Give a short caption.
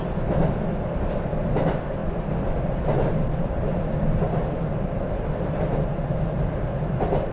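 Train running, heard from inside the carriage.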